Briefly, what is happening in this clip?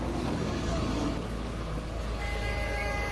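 Street traffic.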